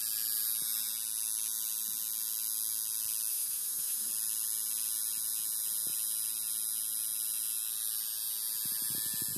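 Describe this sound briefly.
Electric tattoo machine running with a steady buzzing hum that does not change in pitch, with a few faint knocks of handling.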